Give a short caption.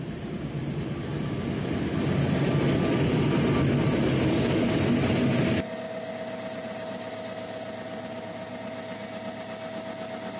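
Diesel locomotive approaching, loud and growing louder.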